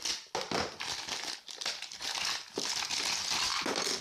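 Clear plastic packaging bag crinkling and rustling in the hands as a toy car is pulled out of it.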